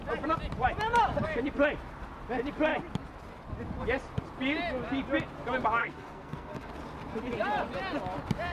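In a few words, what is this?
shouting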